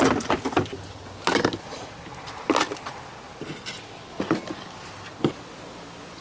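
Knocks and clatters of tableware and a plastic tub being handled and set down on a folding table: a loud cluster of bangs near the start, then four single knocks spaced about a second apart.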